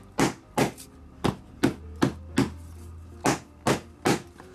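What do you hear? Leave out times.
Leather catcher's mitt being struck in the pocket.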